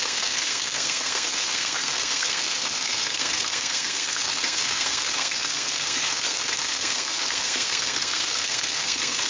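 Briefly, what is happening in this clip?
Small waterfall, a thin stream of water falling onto wet rocks and pebbles, splashing steadily with a close, hissy patter.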